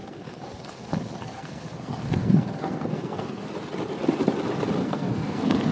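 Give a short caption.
Wind rushing over a handheld phone's microphone during a downhill ski run, with the hiss and scrape of skis on packed snow.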